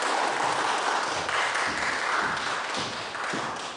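Audience applause dying away, thinning and fading toward the end, with a few low thuds underneath.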